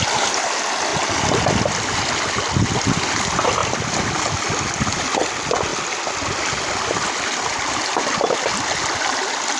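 Brown floodwater rushing through a breach in a village road: a steady rush of fast-flowing water, with short gurgles and splashes every few seconds.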